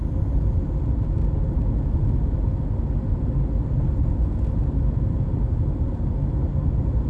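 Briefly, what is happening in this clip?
Road and engine noise heard inside a moving car's cabin.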